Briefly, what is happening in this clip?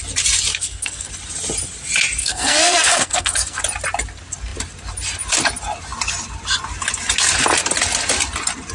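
Inside a car cabin: a low steady hum under scattered small clicks and rattles.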